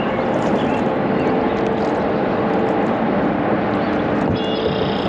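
Steady rushing outdoor noise of wind and water around a kayak on a river. A single knock comes about four and a half seconds in, followed by a brief high call or tone lasting just under a second.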